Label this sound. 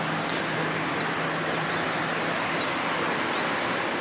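birds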